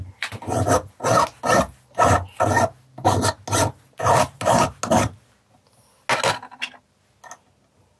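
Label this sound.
file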